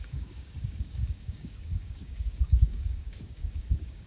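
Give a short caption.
Footsteps crunching over snow and gravel, with wind rumbling on the microphone.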